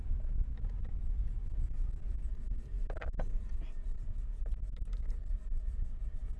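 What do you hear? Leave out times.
A loud, steady low rumble.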